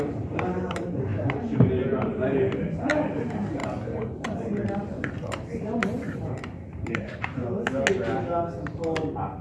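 Indistinct voices of several people talking, with scattered short, sharp clicks and light clinks throughout.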